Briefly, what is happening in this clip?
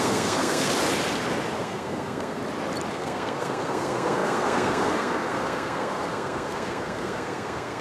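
Ocean surf breaking and washing across a rock ledge, swelling and easing in surges.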